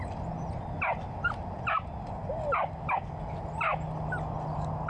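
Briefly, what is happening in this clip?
Dutch Shepherd puppies yipping and barking in quick runs of short, high yelps, several clusters of them, over a steady low hum.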